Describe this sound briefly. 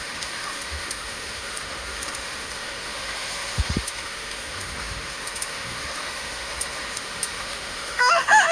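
Domestic geese splashing in the water of a shallow plastic pool as they mate, a steady wash of water noise with sharp splashes.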